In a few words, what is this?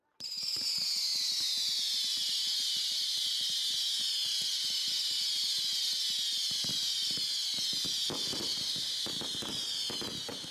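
fireworks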